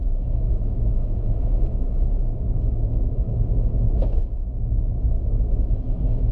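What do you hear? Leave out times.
Car driving on a wet road, heard from inside the cabin: a steady low rumble of engine and tyre noise.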